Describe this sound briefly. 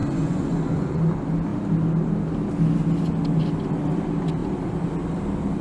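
Steady low hum of a forge blower running.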